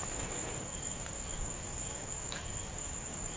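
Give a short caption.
Insects singing in one steady, high-pitched drone, with a fainter insect chirping in quick pulses underneath.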